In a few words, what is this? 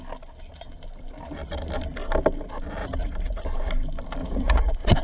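yell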